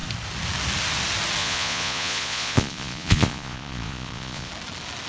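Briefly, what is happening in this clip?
Aerial fireworks bursting overhead with sharp bangs.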